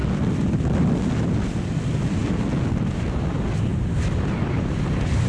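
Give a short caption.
Freefall wind rushing over a skydiver's body-mounted camera microphone: loud, steady wind noise throughout.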